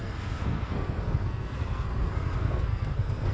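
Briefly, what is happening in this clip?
Steady low rumble of street traffic and road noise.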